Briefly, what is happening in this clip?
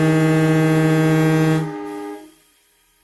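The Electroliner's air horn, sounded by a pull cord from the cab, blows one long steady chord of several notes.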